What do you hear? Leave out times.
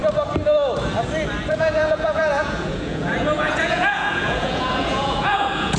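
Spectators talking and calling out, echoing in a large indoor sports hall, with a volleyball bouncing on the hard court floor.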